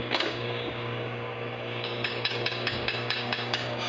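A quick, even run of light taps, about six a second, over a steady hum, with a single knock near the start and a louder knock at the very end.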